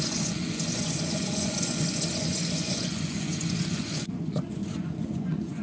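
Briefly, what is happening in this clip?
Bathroom sink tap running onto a curly hair bundle that is being rinsed of bleach by a gloved hand.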